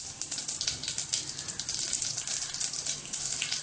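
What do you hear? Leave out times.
Mustard seeds, urad dal and cumin spluttering in hot oil in a stainless steel pot: a dense, rapid crackling and popping over a steady sizzle. This is the tempering stage, the seeds bursting because the oil is hot enough.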